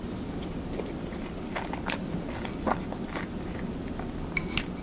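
Close-up chewing and mouth sounds of someone eating soft food (hamburger steak with rice and gravy), with small wet clicks and smacks scattered through. The sharpest come about three seconds in and near the end, over a steady low hum.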